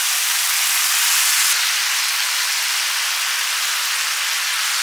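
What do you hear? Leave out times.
Sliced vegetables sizzling in hot oil on a VOBON electric grill pan, a steady frying hiss.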